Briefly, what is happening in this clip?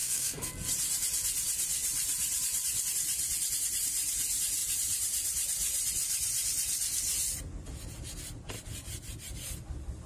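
Sandpaper rubbed by hand in rapid short strokes over a patch of beige filler on a laptop lid, sanding it flush.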